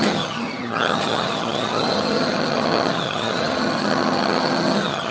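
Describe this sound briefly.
Electric food processor (bowl chopper) motor running in pulses as its top button is pressed and released, chopping butter with herbs and garlic. Each run spins up to a steady whine and winds down with falling pitch.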